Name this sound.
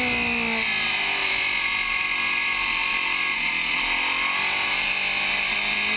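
race car engine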